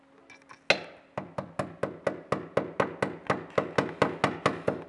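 A small nail being driven to fasten a cable to wood, struck with pliers in place of a hammer: one sharp blow about a second in, then a fast, even run of sharp metal knocks, about five a second.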